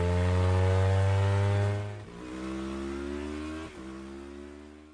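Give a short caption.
Motorcycle engine accelerating up through the gears: its pitch climbs steadily and drops sharply at each of about four gear changes, over a rush of wind noise.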